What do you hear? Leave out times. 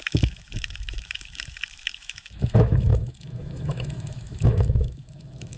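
Underwater water noise heard through a diver's camera housing: water gurgling and sloshing.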